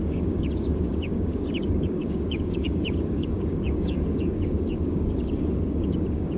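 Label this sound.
songbirds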